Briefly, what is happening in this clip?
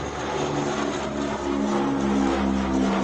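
C-160 Transall's twin Rolls-Royce Tyne turboprops droning in a low fly-past, the propellers giving a steady pitched hum over the turbine noise.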